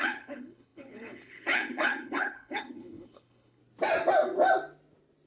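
A dog barking in a series of short runs of barks, with a louder burst of barks near the end that stops abruptly.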